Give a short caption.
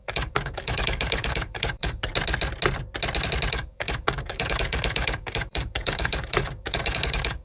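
Typewriter keys clacking in a rapid, steady stream of strikes, broken by brief pauses, as text is typed out.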